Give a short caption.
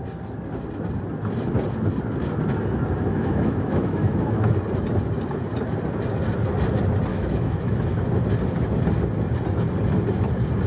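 Miniature steam train on 12¼-inch-gauge track heard from a carriage in motion: a steady rumble of running noise with the rattle and clicking of wheels over the track.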